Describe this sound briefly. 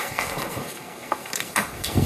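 Short metallic clicks and rasps as the small shield and its cover bolts are fitted back by the front brake caliper of a Honda Rancher 420 ATV.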